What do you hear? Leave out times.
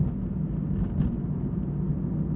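Car driving along a road: a steady low drone of engine and tyre noise, with a few short knocks or rattles from bumps.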